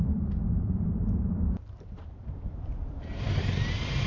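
A low rumble that drops away suddenly about two seconds in. About three seconds in, a steady motor drone with a high whine and hiss sets in and holds.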